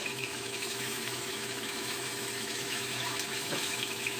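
Tofu blocks deep-frying in hot oil in a cast iron wok: a steady, even sizzle.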